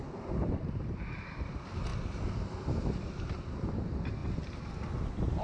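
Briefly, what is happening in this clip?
Sea surf breaking and washing against a rocky shore, with gusty wind buffeting the microphone in uneven low rumbles.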